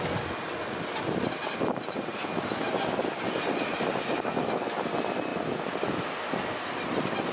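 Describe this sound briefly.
Hitachi Zaxis 200 excavator's diesel engine working under load while it digs and loads a dump truck, with steady irregular knocks and clatter of the bucket and dirt clods striking the truck bed.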